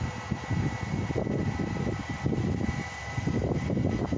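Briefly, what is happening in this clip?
An airliner on approach, heard from far off as a steady high whine from its jet engines, under a gusting, uneven rumble of wind on the microphone.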